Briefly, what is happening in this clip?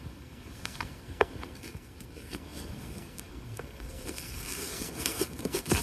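Satin ribbon and a satin fabric pouch rustling as a ribbon bow is untied by hand, with a few light clicks.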